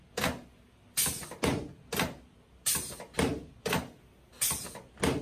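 About ten sharp thumps on a padded chiropractic table in quick succession, as hand thrusts are delivered down onto the lower back over the sacroiliac joints.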